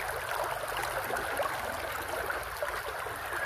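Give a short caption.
Shallow rocky creek running over stones, a steady rush of water.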